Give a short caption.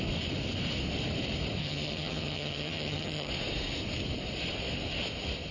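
Steady rushing noise of a cross-country skier gliding along groomed classic tracks, recorded on a body-worn camera: wind on the microphone mixed with the skis running in the tracks.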